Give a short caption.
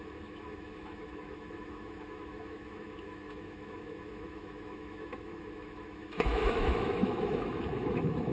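Swimming-pool water heard by a camera at and under the surface.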